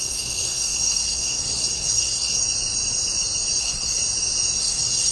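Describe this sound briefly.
Steady high-pitched chorus of night-singing insects, with a few faint clicks scattered through it.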